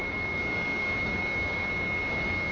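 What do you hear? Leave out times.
RC model plane's motor and propeller whining in flight, recorded from the plane itself, with wind rushing over the microphone.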